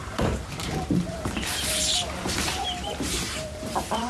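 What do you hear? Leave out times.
Chickens clucking with short, soft pitched calls, on and off, over a faint steady hiss of rain.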